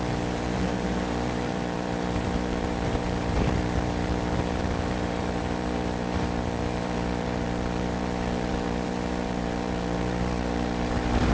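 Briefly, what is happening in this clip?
Steady buzzing hum of many fixed tones carried on a 180-size FPV racing quadcopter's onboard video-feed audio, barely changing in pitch.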